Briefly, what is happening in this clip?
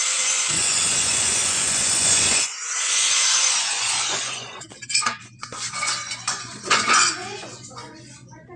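Electric angle grinder with an abrasive cutoff disc cutting through rectangular steel tubing: a loud, harsh grinding with the motor's steady whine heard between cuts, breaking off briefly several times.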